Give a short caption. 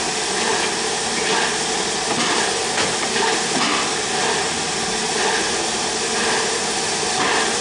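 Narrow-gauge steam tank locomotive hissing steam as it moves slowly.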